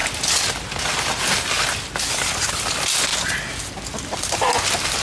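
Leaves and twigs of a wax apple tree rustling as a man climbs and picks fruit in it, with one sharp crack a little past halfway. A short animal call is heard near the end.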